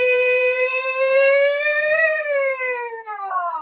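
A Peking opera performer's voice holding one long, drawn-out call in stylised declamation. The pitch swells slightly about halfway through, then falls away near the end.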